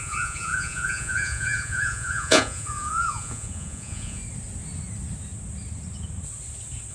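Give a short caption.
Birds calling.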